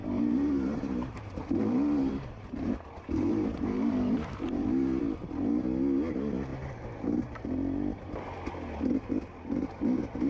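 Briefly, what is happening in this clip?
A 2022 GASGAS EC250 two-stroke dirt bike engine, heard from on the bike, revving in short bursts on and off the throttle while the bike scrapes and clatters over rocks.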